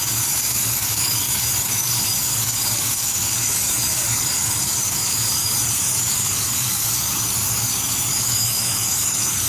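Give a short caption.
BAE Hawk jet's turbofan engine running steadily, a high-pitched whine over a constant hiss that neither rises nor falls.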